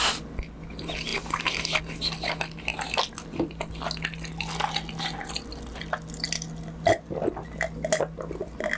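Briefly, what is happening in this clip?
Close-miked wet mouth sounds: lip smacks and tongue clicks in quick irregular succession.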